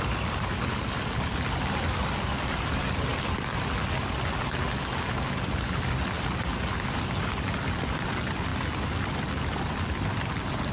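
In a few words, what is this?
rain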